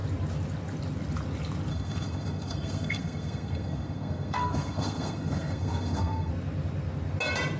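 Cooking oil pouring from a metal wok into a pot of cut raw mango pickle. Metal scrapes on metal about halfway through, and a loud ringing metal clank comes near the end.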